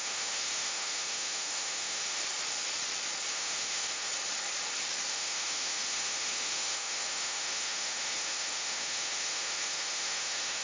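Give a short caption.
Tenya CUT50 plasma cutter's PT31 torch cutting through 10 mm steel plate: a loud, steady hiss of compressed air and arc.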